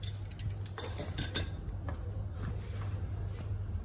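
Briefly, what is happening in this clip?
Scattered metallic clinks and taps of a hex key and hand tool against a steel machine vise.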